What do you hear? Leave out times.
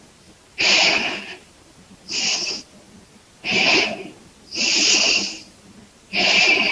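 A woman's faint breathing.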